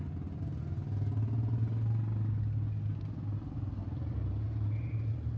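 A motorcycle engine running with a steady low rumble, strongest from about half a second in until near the end, over general street traffic noise.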